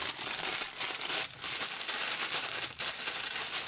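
Loud, dense crunching and rattling noise, made of many small clicks packed together.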